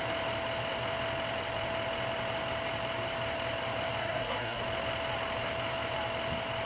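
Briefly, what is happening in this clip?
An engine idling steadily, with a constant whine held over the low running noise.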